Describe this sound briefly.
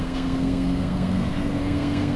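City bus running, heard from inside the passenger cabin.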